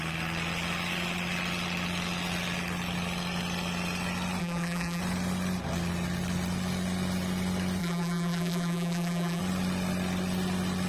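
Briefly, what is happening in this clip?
Diesel tractor engine running steadily, its pitch stepping slightly up and down a few times.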